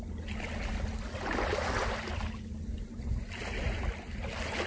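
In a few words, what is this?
sea waves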